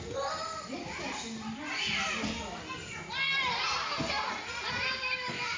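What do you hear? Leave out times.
Many young children playing and calling out at once in a large indoor play hall, their high voices overlapping continuously, with an occasional light knock from the play equipment.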